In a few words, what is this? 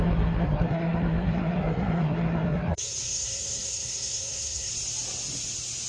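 machine hum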